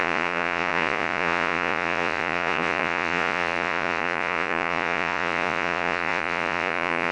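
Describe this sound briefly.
Steady hiss of 40-metre band noise from an HF transceiver's receiver in SSB mode, with a few faint static crackles. It is an open, unmodulated channel while the other station is not talking.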